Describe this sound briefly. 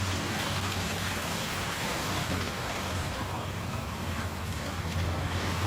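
Gentle ripples lapping and trickling over shallow rocks at the water's edge, with a steady low hum underneath.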